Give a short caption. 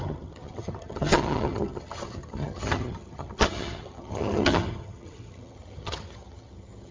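Wooden drawer being fitted onto metal drawer slides and pushed shut: a run of sharp knocks and clicks as it is seated, with two longer sliding rattles of the slides.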